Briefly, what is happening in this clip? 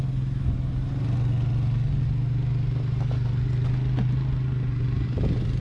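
A motor vehicle engine running with a steady low hum.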